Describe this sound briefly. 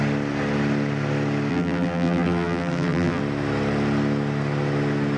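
Cabin drone of a Britten-Norman BN-2 Islander's twin piston engines and propellers in steady cruise.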